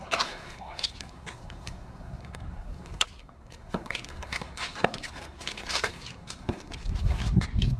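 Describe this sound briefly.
A long tennis rally on an asphalt court: repeated sharp pops of racket strings hitting the ball and the ball bouncing, with sneakers stepping and scuffing on the pavement.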